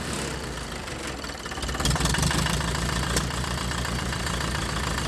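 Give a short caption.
A 1952 International Harvester TD-9 crawler's four-cylinder diesel engine running loud, with an even, rapid firing beat.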